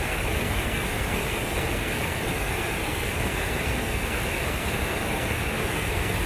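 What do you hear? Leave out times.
Water pouring from the square concrete chutes of a large fountain and splashing into its pool: a steady, even rush of falling water.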